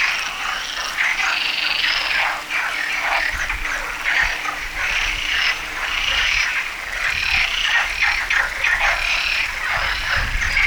another take on noisy frogs from Madeira.
Portugal, 2 May 2015, 15:38